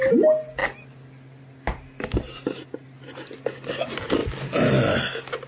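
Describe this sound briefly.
Close handling noise as a phone camera is set in place by hand.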